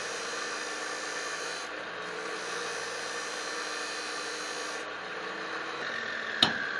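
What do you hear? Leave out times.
Abrasive cut-off saw (chop saw) cutting steel.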